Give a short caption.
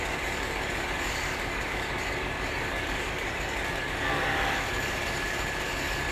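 Large diesel bus engine idling steadily.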